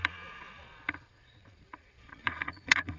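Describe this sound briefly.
Futsal play on an indoor court heard through a GoPro action camera moving with the players: a steady run of short knocks from footsteps, ball kicks and the camera's own jolts, with players calling out now and then.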